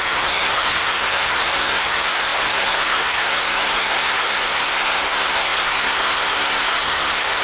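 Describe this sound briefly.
Water rushing over a small waterfall in a stream: a steady, even roar of falling and churning water with no breaks.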